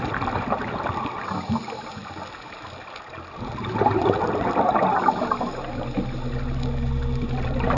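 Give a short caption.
Underwater sound of a scuba diver breathing through a regulator.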